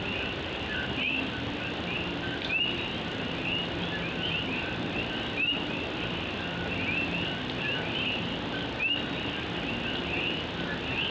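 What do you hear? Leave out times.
Puerto Rican coquí frogs calling in a dense chorus of overlapping two-note "co-qui" calls, each ending in a short rising whistle.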